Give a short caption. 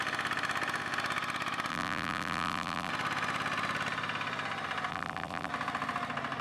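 Kubota ZT155 walking tractor's single-cylinder diesel engine running steadily while pulling a loaded trailer.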